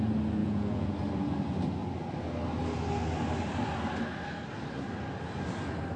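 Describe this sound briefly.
ZSSK class 757 diesel-electric locomotive hauling a passenger train alongside the platform.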